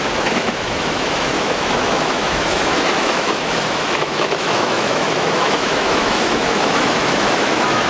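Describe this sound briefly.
Steady rush of wind buffeting the microphone over choppy waves and surf.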